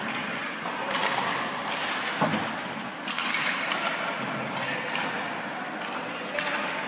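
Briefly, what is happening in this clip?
Live ice hockey play: skates scraping the ice and sticks and puck clacking.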